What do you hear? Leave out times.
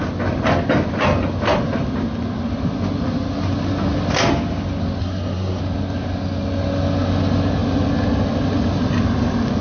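Caterpillar 320D long-reach excavator's diesel engine running steadily under digging load.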